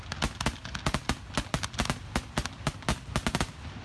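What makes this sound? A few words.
fireworks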